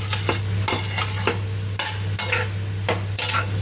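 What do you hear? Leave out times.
Metal spatula scraping and stirring a mashed potato filling in a kadai, with irregular scrapes and taps against the pan and a light sizzle. The filling is being cooked with very little oil, so it is sticking and catching on the pan.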